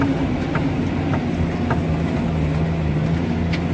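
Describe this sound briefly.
Tractor engine running hard under heavy load, heard from inside the cab as the front loader pushes through a deep snow drift.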